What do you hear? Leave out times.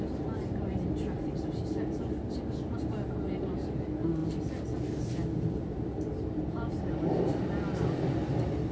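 Inside the carriage of a Class 150 Sprinter diesel multiple unit running along the line: a steady drone from its underfloor diesel engine and the rumble of wheels on rail, with scattered faint clicks from the track.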